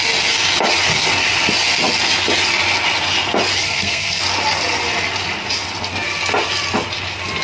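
A wooden spatula stirs whole small brinjals through thick masala gravy in a pot over a steady sizzle of frying. The spatula knocks against the pot a few times, sharpest about half a second in.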